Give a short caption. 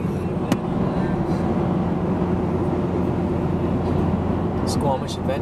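Steady engine and tyre noise inside the cab of a truck driving on the highway.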